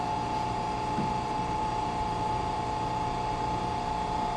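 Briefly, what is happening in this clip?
Electric hydraulic pump of a concrete compression testing machine running with a steady whine as it loads a concrete cylinder.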